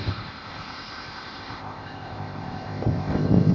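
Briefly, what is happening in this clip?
Diesel-electric passenger train passing close by.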